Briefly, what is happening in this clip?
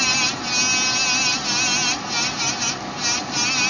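High-speed rotary handpiece spinning a polishing wheel against a platinum pendant mount.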